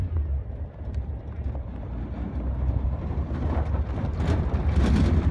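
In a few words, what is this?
wind noise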